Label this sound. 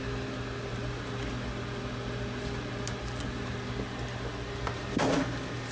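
glass panel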